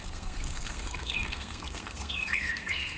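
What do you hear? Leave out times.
Water pouring and trickling steadily from a miniature water pump's outlet into a small channel.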